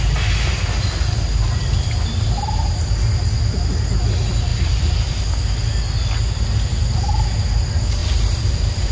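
Outdoor ambience with a steady low rumble, broken twice by a short, high animal call about four and a half seconds apart.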